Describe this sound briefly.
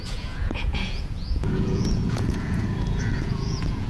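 Birds calling over and over in short arching calls, with a few sharp clicks and a steady low rumble underneath.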